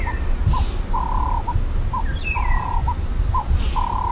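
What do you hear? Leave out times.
Evening calls of night animals.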